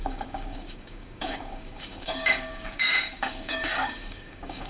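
Garlic cloves tipped into an aluminium kadhai of dry-roasting green chillies, followed by a run of metal knocks and scrapes on the pan. The pan rings after the sharper knocks, loudest about three seconds in.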